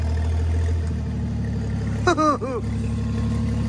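Oliver tractor engine running with a straight exhaust pipe, a steady low note that shifts about a second in. A short high squeak-like sound cuts in briefly about two seconds in.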